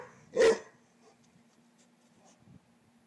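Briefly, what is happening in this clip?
A Rottweiler barking at a frog hidden at the foot of a wall: two quick runs of three loud barks each.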